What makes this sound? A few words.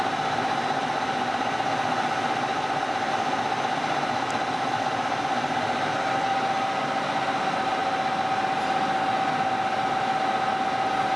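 milling machine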